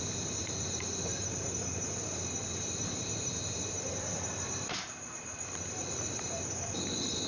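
A single pellet air rifle shot about four and a half seconds in, a short sharp crack over the steady high chirring of night insects.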